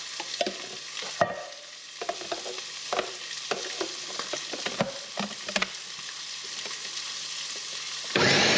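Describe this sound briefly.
Clicks and knocks of handling over light sizzling of pork browning in a pan.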